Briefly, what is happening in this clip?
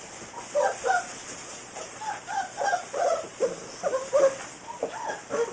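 Litter of six-week-old Saint Bernard puppies whining and yipping in many short, overlapping calls.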